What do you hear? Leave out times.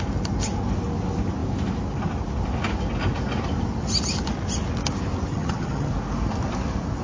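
Small nitro glow engine of a Kyosho Inferno NEO ST 3.0 RC truggy running steadily.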